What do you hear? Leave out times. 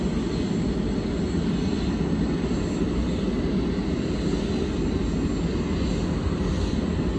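The Boeing 747-400 LCF Dreamlifter's Pratt & Whitney turbofan engines running steadily on the ground, a constant low-heavy noise with no change in pitch.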